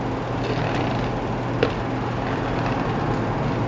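Steady low background hum with one faint click a little under two seconds in.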